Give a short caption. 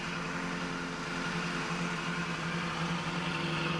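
MAN truck's diesel engine running, heard from inside the cab.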